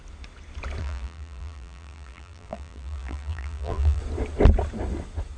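Underwater clicks and knocks from handling a speargun, over a low rumble of water on the camera housing, with one sharp, loud click about four and a half seconds in.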